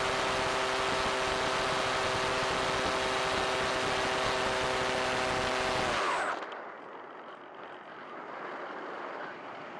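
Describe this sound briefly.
Electric motor and propeller of an EasyGlider Pro RC glider, heard through the camera on board. The motor powers up with a brief rising whine and runs at a steady pitch under loud airflow noise.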